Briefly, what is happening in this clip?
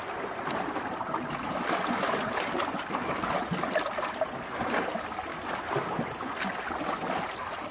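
Sea waves breaking against rocks.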